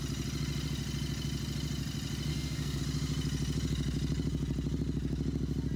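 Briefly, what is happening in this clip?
Royal Enfield 650 parallel-twin engine idling steadily through an aftermarket stainless-steel full exhaust system with Arrow-style tips and the stock baffles fitted.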